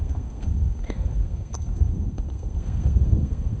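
Wind buffeting the microphone, a steady low rumble, with a few faint small clicks.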